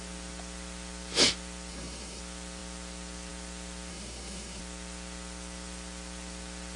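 Steady electrical mains hum in the sound system, with one short breath sound about a second in.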